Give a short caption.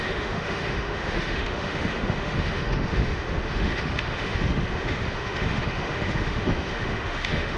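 Bicycle riding over a concrete deck with wind buffeting the microphone: a steady low rumble of wind and rolling tyres.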